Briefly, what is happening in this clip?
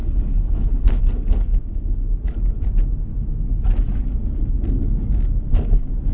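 Car cruising on a country road, heard from inside the cabin: a steady low rumble of tyres and engine, with frequent faint ticks throughout.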